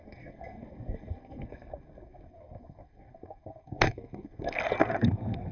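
Muffled underwater water noise picked up by a freediver's camera. About three and a half seconds in comes a single sharp snap as a wooden band-powered speargun fires, followed by a second or so of rushing, churning water.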